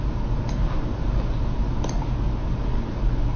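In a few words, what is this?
computer mouse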